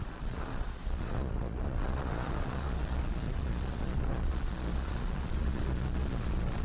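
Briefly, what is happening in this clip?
Wind rushing over the microphone of a moving electric motorcycle, with road noise from the tyres.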